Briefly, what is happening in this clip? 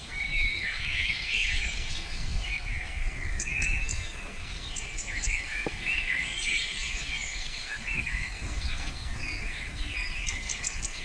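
Many small birds chirping and twittering in dense, overlapping calls, over a low rumble that is heaviest through the first two-thirds.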